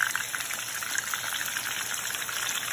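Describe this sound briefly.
Chicken chapli kebabs shallow-frying in hot oil in a pan: steady sizzling with dense crackle and a few sharper pops, one patty freshly added raw to the oil.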